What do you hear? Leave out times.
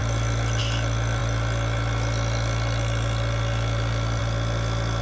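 A steady low hum with faint hiss, unchanging throughout.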